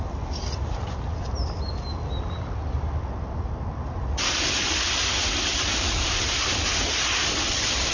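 Foil emergency blanket crinkling and rustling as it is handled and spread over a pole frame, starting abruptly about halfway in. Before that, only a low steady rumble.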